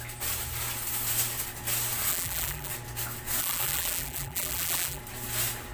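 Plastic sheet rustling and crinkling in irregular bursts as cats feed from it, over a low steady hum.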